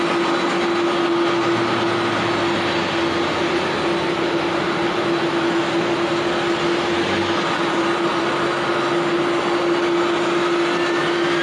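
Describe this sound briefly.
Boeing 767 jet engines running at taxi power.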